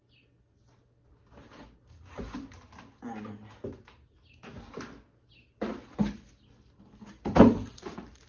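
A cardboard shipping box being handled and opened: irregular rustles, scrapes and knocks, with the loudest knock near the end as a plastic bottle is lifted out.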